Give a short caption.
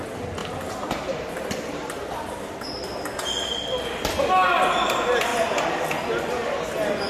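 Table tennis ball clicking back and forth between bats and table in a rally, echoing in a large hall.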